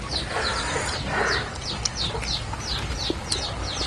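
Birds chirping: a quick run of short, high, falling chirps, about three or four a second.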